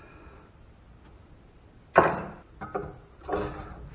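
Metal hand tools clanking as screwdrivers are handled and put down on the workbench: a sharp clank about two seconds in, then two smaller knocks, each with a brief ring.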